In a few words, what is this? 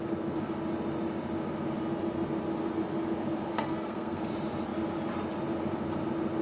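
utensils on bowl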